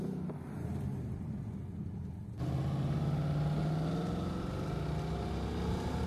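Ford Mustang GT's 5.0-litre V8 running under throttle, first heard from inside the car. After an abrupt cut about two seconds in, it is heard from behind, louder, its exhaust note rising slowly in pitch as the car accelerates away.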